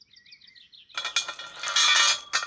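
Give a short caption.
Several short bursts of sound cut off by stretches of dead silence.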